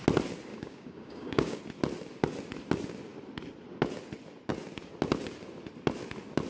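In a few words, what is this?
fireworks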